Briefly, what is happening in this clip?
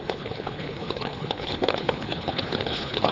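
Glass liquor bottles cracking and crunching under the steel drum of a road roller, many sharp cracks in quick irregular succession over the steady running of the roller's engine.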